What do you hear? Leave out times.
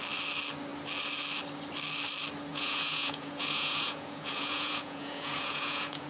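Young yellow-tailed black cockatoo begging for food.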